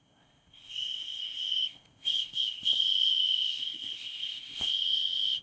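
Two small hand-held whistles blown. After about a second of quiet, one steady high-pitched blast of about a second, then a run of blasts with short breaks.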